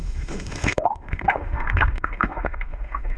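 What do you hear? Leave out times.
Strong wind buffeting the microphone in a heavy low rumble, mixed with a run of knocks, splashes and handling noises from the canoe.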